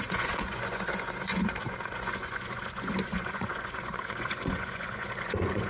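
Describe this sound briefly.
Goat meat, carrots and red onion sizzling in a hot cooker pot, with frequent clicks and knocks of tongs stirring against the pot.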